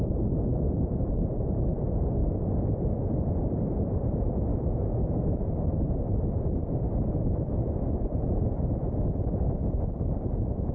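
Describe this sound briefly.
Wind rumbling over the microphone of a camera on a moving car, with the car's road noise beneath: a steady low rumble.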